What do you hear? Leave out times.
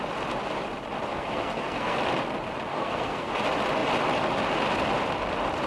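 Hard rain falling on a car's windshield and roof, heard from inside the car, swelling and easing in waves.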